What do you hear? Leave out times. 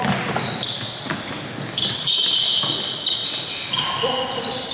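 Basketball bouncing on a hardwood gym floor during a scrimmage, with repeated short high squeaks from sneakers and players' voices calling out across the court.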